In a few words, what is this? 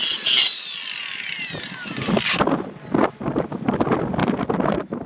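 circular saw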